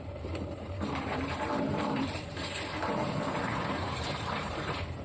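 Chickpea curry (chole) bubbling as it simmers in an open aluminium pressure cooker on a gas stove, with many small pops as the bubbles burst.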